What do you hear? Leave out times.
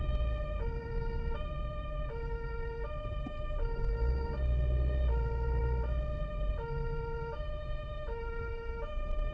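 German two-tone emergency siren on a medical transport vehicle, alternating steadily between a lower and a higher note, heard from inside the vehicle's cabin. Engine and road rumble lies underneath and swells now and then.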